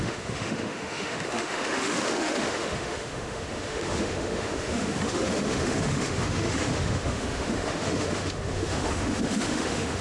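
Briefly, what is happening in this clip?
Wind gusting over the microphone and choppy harbour water.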